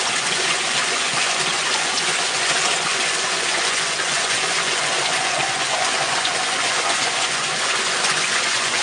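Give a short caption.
Pond water flowing steadily from a pipe into a homemade aquarium-tank sieve filter, trickling and splashing.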